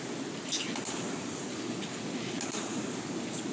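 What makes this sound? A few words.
computer mouse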